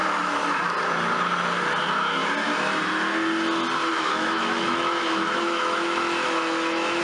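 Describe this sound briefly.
Muscle car engine held at high revs during a burnout.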